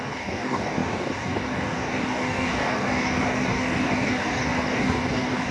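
Motorboat engine running steadily under way, a constant hum with the rush of water and air around the hull.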